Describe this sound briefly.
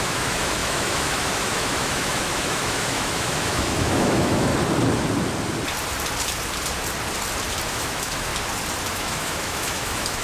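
Steady heavy rain.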